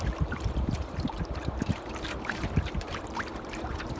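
Water gurgling and splashing along the hull of a small boat under way, in many short bubbly blips over a low rumble.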